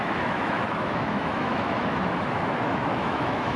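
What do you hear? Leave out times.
Steady road traffic, cars and vans passing close by on a multi-lane road, with a metro train running along a surface track behind them.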